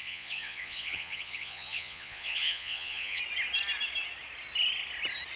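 Forest ambience of many small birds chirping together, a steady busy chorus of short high calls.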